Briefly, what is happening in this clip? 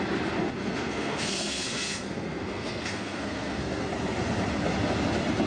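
Freight cars rolling past close by: a steady rumble and clatter of steel wheels on rail.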